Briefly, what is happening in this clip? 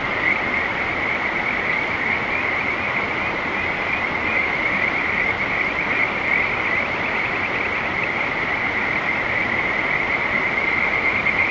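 A continuous high-pitched trilling chorus of night-calling animals, many fast pulsing calls merging into one steady band, over a soft background hiss.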